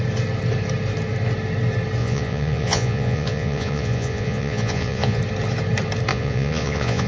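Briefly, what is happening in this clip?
Steady motor hum from a running appliance.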